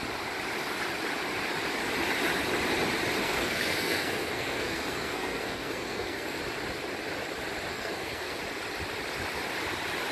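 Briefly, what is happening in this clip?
Ocean surf washing and breaking around rocks, a steady hiss of water.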